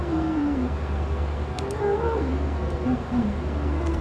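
Several short pitched calls that slide in pitch: a falling one at the start, a rise-and-fall about two seconds in, and two short notes near the end. They sound over a steady low hum, with a few faint clicks in the middle.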